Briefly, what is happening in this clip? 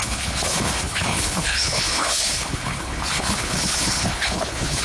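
Pugs making short, irregular dog sounds while running through snow, a few of them brief high squeaks, over a steady low hum.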